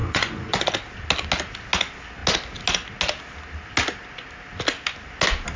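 Laptop keyboard being typed on: separate key clicks at an uneven pace, a few a second, as a name is keyed into a search box.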